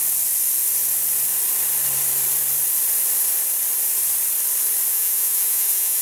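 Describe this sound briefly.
Pressure washer running steadily: a loud hiss from the high-pressure water jet over the steady hum of the pump.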